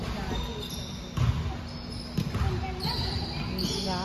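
Balls bouncing and being kicked on a hardwood gym floor, with two louder thumps about one and a half and two and a half seconds in, over background voices in a large gym hall.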